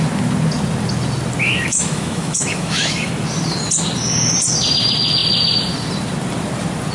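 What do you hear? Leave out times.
Birdsong.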